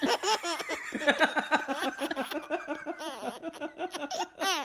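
Young baby laughing, a run of quick giggles one after another.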